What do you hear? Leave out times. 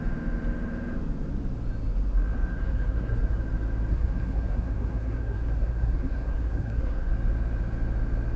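Car engine and tyre-road rumble heard from inside the cabin while cruising at motorway speed, the engine note climbing slowly.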